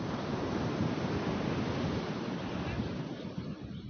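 Ocean surf breaking on a sandy beach: a wave crashes and washes up the shore, swelling about a second in and slowly dying away, with some wind on the microphone.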